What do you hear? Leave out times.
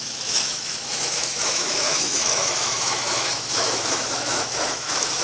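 Water jet from a garden-hose foam gun, its soap canister removed, spraying onto a pickup's hood and body panels to rinse off the foam: a steady hiss of spray and splashing that swells and eases a little as the stream moves.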